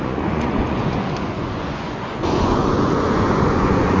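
Surf washing on the beach mixed with wind on the microphone, a steady rushing noise that jumps louder about two and a half seconds in.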